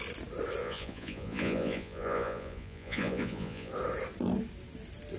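Flathead screwdriver prying at a bicycle handlebar's bar-end plug: faint, scattered scrapes and clicks of the metal tip working the plug loose.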